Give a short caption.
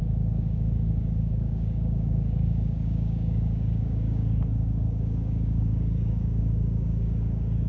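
Ford Ranger Raptor's engine running with a steady low drone at constant speed, with no revving.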